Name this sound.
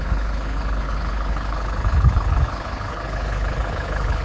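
diesel engine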